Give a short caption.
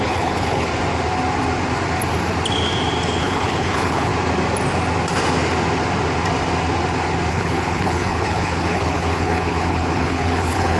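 Badminton rackets striking a shuttlecock during a doubles rally.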